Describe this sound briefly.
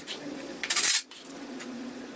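DeWalt cordless impact driver driving 2-inch screws into pine 2x4 framing, rattling in repeated short bursts with pauses between screws.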